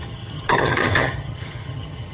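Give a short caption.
A metal spoon stirring chicken kurma in a metal cooking pot, clinking against the pot.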